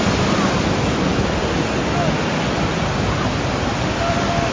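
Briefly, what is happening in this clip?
Small ocean waves breaking and washing up a sandy beach: a steady rushing surf noise, with faint chatter of people in the background.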